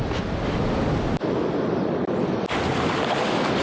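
Ocean surf washing, with wind buffeting the microphone; the deep rumble drops away about a third of the way in.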